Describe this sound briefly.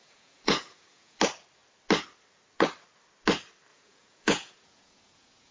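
A plastic felling wedge being driven into the back cut of a standing tree by blows from a striking tool. About thirty sharp knocks.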